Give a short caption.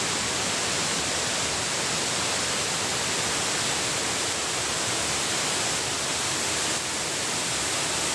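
Waterfall spilling down broad stepped rock ledges: a steady, unbroken rush of falling water.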